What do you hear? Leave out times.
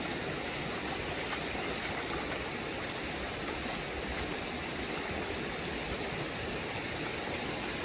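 Swollen, muddy creek in flood, a steady rush of fast-running water around a wader's legs.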